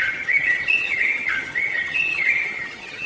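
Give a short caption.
Yellow-vented bulbul (trucuk) singing: short, quick phrases of chuckling notes repeated over and over.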